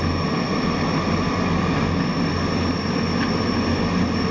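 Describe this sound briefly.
Jet fighter in flight heard from inside the cockpit: a steady rush of engine and airflow noise with a constant high whine.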